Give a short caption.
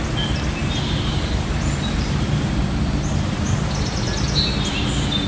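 Outdoor ambience: a steady low rumble of background noise, with small birds chirping in short phrases now and then.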